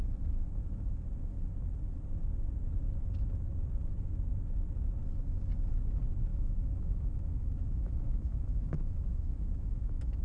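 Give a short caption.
Steady low rumble of engine and road noise from a truck driving at road speed, heard from inside the cab.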